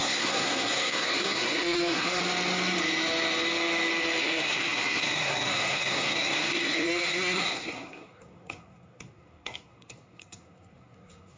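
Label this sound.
mixer grinder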